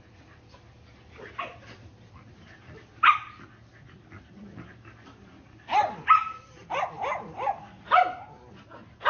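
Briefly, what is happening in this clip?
Dog barking at play.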